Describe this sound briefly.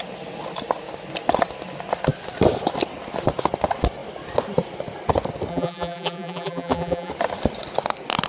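Handling noise from a guitar and its leather strap being fitted: irregular clicks, taps and rubbing.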